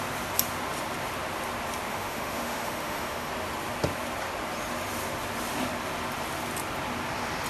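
Steady faint background hiss with a few small clicks and taps, the clearest about four seconds in, from multimeter test leads and a small alligator clip being handled.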